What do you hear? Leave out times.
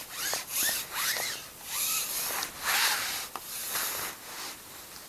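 Fishing pole being slid out through the angler's gloved hands and over his sleeve as it is shipped out, making a series of rasping rubs.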